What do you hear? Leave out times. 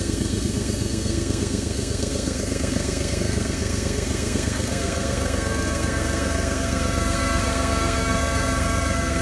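BMW M52TUB25 2.5-litre straight-six petrol engine running at a steady idle, heard close up in the engine bay.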